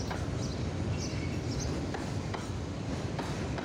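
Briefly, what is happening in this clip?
Container freight wagons rolling past close by: a steady rumble of steel wheels on rail.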